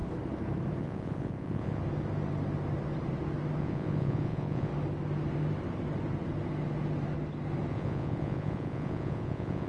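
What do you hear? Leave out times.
An engine running steadily: a constant low hum over a continuous rush of noise.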